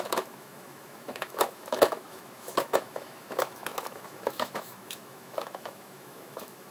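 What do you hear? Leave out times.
Handling noise from paper and a drawing pen on a desk.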